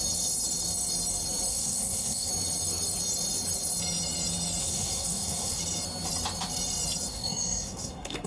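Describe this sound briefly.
Small cordless rotary tool running with a high-pitched whine, its bit grinding a piece of blue carving wax.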